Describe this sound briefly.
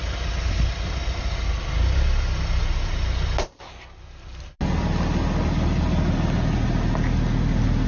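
A car engine idles low as its tyre rolls slowly over objects on pavement.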